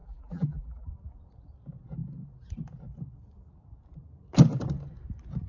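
Rubber inlet hose being twisted and pulled off the plastic barb of a small 12-volt diaphragm pump, with scattered handling clicks and rustles and one sharp knock near the end.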